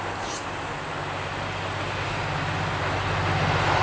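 A V/Line N class diesel-electric locomotive's EMD two-stroke V12 engine, approaching unseen: a steady low drone that grows louder.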